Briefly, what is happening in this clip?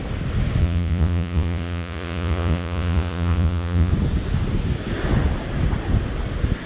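Rough surf breaking and washing over the rock ledge, with strong wind buffeting the microphone.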